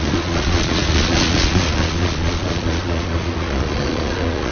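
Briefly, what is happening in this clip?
Tank cars of a freight train rolling past, a steady rumble with the wheels clacking over the rail joints.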